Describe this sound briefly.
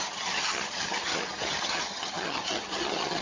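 Ice skate blades scraping and carving across rink ice, with frequent sharp clacks of a hockey stick working a puck on the ice.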